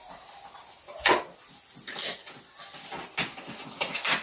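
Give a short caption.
Cardboard mailing box being worked open by hand: an irregular run of sharp clicks, scrapes and rustles.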